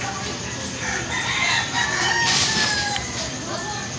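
A rooster crowing once, a single long call starting about a second in and ending a little after three seconds.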